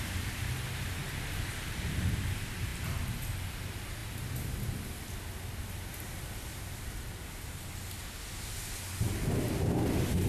tamtamART.Taipei - Thunderstorm
Thunderstorm, Indoor, Near the main door, Microphone placed on the ground, Sony PCM D50 + Soundman OKM II